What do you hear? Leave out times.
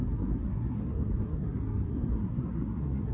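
Steady low rumble of cabin noise inside a Boeing 737 MAX 8 airliner: its CFM LEAP-1B engines and airflow, holding an even level throughout.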